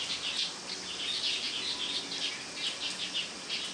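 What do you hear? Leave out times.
Light-vented bulbuls calling: a busy, continuous stream of short, sharp chirps from several birds, over a steady high hiss.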